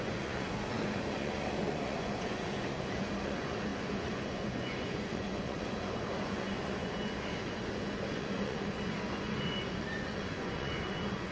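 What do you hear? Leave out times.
Two BNSF diesel-electric locomotives at the rear of a loaded coal train rolling past at a steady pace: a steady low engine hum over continuous rail and wheel noise, with a faint high tone coming and going.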